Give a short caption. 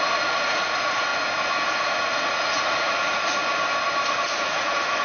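Fire truck diesel engines idling steadily, with a steady high whine over the engine noise.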